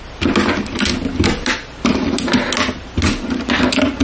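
Plastic keycaps being pushed back onto the blue-stemmed switches of a mechanical keyboard, an irregular run of sharp clicks and clacks, several a second and sometimes in quick pairs.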